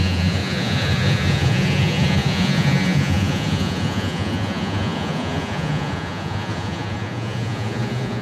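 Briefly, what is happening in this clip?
Cars driving over the level crossing one after another, engines and tyres swelling and fading as each passes.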